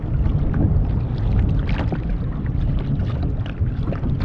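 Water sloshing and lapping against the side of a fishing kayak, with small splashes where a snook is held in the water alongside to revive it before release, over a low wind rumble on the microphone.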